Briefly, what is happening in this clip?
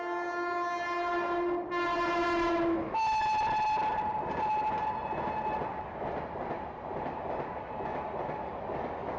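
WAP-5 electric locomotive's horn sounding a long low note.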